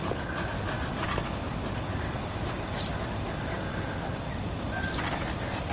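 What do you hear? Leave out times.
Two large dogs tugging and chewing on a stick together: scattered small cracks and clicks of wood and teeth.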